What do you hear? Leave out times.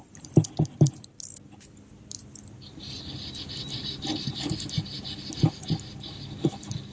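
Handling noise on a body-worn action camera during fly casting.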